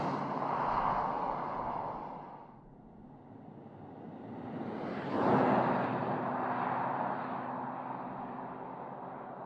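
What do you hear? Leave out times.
Cars driving past, one after another.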